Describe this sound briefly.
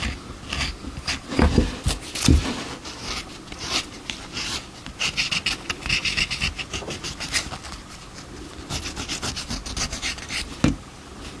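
Small plastic model-kit part rubbed back and forth against a sanding block in short, repeated rasping strokes, quickening in places.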